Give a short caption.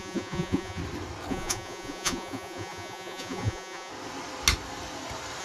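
Scattered sharp clicks and light knocks of small diecast metal parts and tools being handled, about seven clicks in all.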